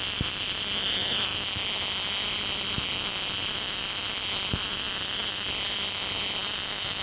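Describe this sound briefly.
Homemade Tesla coil driven by a 12-volt Royer flyback driver, drawing a small arc to a screwdriver.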